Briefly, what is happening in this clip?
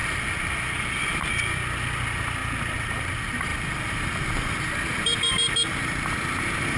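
Riding a Honda scooter: a steady rush of wind and road noise with the small engine running underneath, swelling and easing with the throttle.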